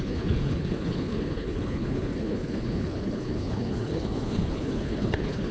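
Steady low rumble of river water pouring over a low-head weir.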